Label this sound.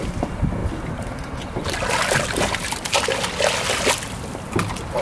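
fish splashing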